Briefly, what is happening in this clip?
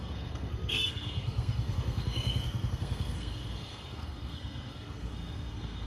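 Busy street traffic.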